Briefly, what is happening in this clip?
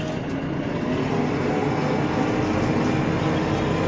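A JCB 3DX backhoe loader's diesel engine runs steadily while driving, heard from inside its cab.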